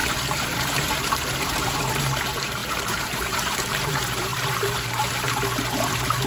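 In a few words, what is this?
toilet flush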